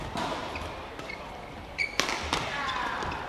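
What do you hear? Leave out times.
Badminton rally.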